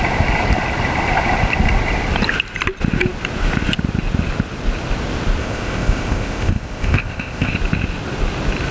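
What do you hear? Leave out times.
Shallow river water rushing and gurgling around the camera, held at and just under the surface.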